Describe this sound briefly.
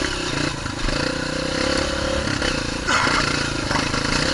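A Honda CRF230 dirt bike's single-cylinder four-stroke engine runs under the rider's throttle, rising and easing off as it pulls up a rocky trail climb. Sharp knocks and rattles come from the bike over the rough ground.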